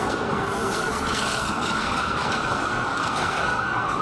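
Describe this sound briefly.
Steady street traffic noise.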